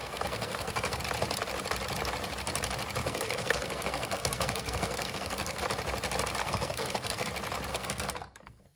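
A 22-needle circular knitting machine being cranked steadily, its needles clattering in a fast, dense run of clicks. It stops suddenly about eight seconds in, leaving near silence with a few faint clicks.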